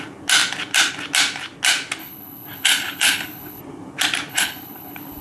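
Sharp plastic clicks from a Dremel 930 hot glue gun being worked in the hand: eight clicks, in four close pairs.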